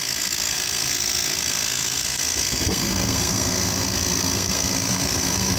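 Goodman gas furnace's draft inducer motor running with a steady whir and high whine, sounding like it has seen better days. About two and a half seconds in, a click and the gas burners light, adding a steady low rush of flame.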